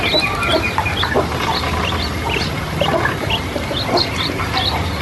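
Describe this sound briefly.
Ducklings peeping: many short, high chirps scattered throughout.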